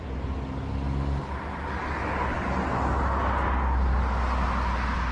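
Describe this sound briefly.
A car passing on a paved road.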